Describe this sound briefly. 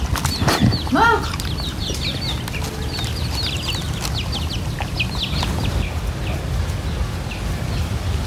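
Chickens clucking.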